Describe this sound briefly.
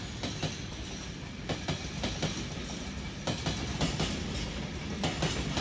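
Class 56 diesel locomotive's V16 engine running under load with a deep, steady throb.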